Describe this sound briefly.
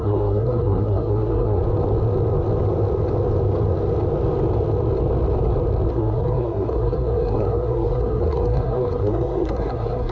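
Steady road noise of riding at speed: tyre rumble on asphalt and wind buffeting the microphone.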